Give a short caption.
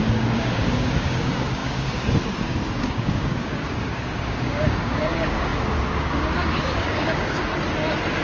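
Urban road traffic.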